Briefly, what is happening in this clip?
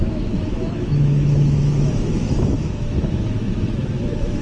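Wind buffeting an action camera's microphone while riding a mountain bike at about 20 km/h, a steady low rumble, with indistinct voices of other riders in the group.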